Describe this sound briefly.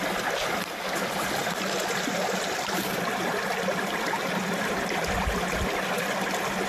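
Shallow stream water running steadily over rocks.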